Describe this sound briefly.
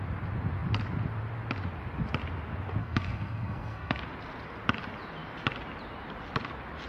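Basketball being dribbled on an outdoor asphalt court.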